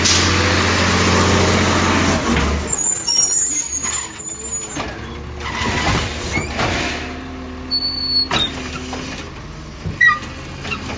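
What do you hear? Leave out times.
Labrie Automizer side-loader garbage truck working at the kerb.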